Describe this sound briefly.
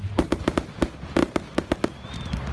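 Professional fireworks display going off.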